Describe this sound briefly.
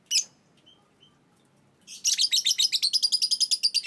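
Young Fischer's lovebird, about two and a half months old, singing.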